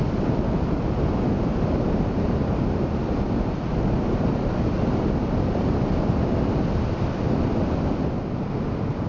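Steady wind rush over a helmet-mounted microphone at road speed on a motorcycle, with the 2013 Honda CB500X's parallel-twin engine and tyre noise running underneath.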